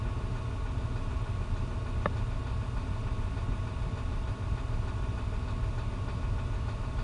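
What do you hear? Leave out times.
Fendt 939 tractor's diesel engine running at a steady low drone, muffled as heard inside the closed cab.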